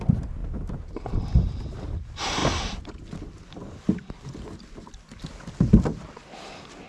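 Irregular dull knocks and thumps on a riveted metal boat's bow deck as the anchor rope is handled at the bow fitting, the loudest near the end. A short hissing rush about two and a half seconds in.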